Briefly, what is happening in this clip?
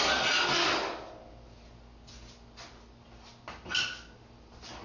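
Car front-end body panels being pulled off and handled.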